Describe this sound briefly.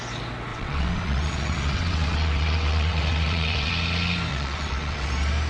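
Armoured military truck's engine running steadily as it drives.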